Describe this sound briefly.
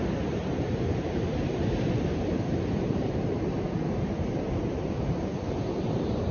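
Gentle ocean surf breaking and washing up a sandy beach: a continuous low rush.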